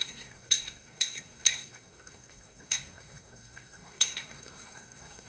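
A pot of drumstick curry simmering gently on low heat, broken by about six sharp metallic clinks of a utensil on cookware.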